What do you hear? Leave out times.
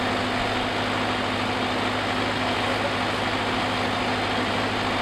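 Zoomlion crawler combine harvester running steadily at a standstill while its unloading auger discharges rice grain through the spout into a sack: a constant engine hum with steady machine tones over it.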